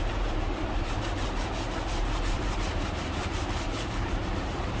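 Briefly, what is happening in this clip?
Rapid, continuous rubbing strokes on a leather shoe as it is buffed during polishing, over a steady low rumble.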